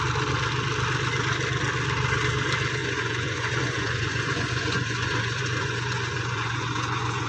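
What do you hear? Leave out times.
Tractor engine running steadily while pulling a potato digger, with the rattle of the digger's rod elevator carrying soil and potatoes.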